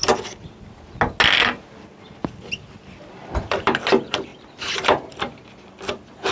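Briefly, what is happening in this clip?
Hydraulic hose quick couplers being pushed into a coupler block on a wheel loader and its lever handle worked: a string of metal clicks and clacks.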